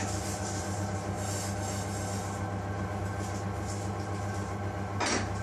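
Steady low mechanical hum of a kitchen's background machinery, with a short sharp knock about five seconds in.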